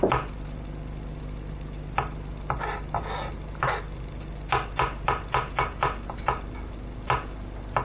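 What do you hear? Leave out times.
Kitchen knife slicing button mushrooms on a plastic chopping board: sharp knocks of the blade against the board, in quick runs of several strokes separated by short pauses.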